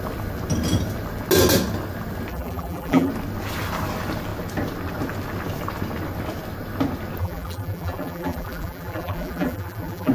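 Cabbage and mince in a stainless-steel pot simmering with a steady hiss after hot water is added, while a wooden spoon stirs it and knocks against the pot now and then. The loudest knock comes about a second in.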